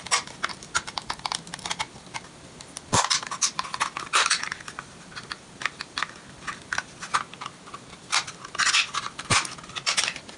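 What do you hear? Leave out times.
Irregular small plastic clicks, snaps and scraping as the shell of a Bloody A9 gaming mouse is pried and pulled apart by hand with a screwdriver, with a few sharp snaps standing out.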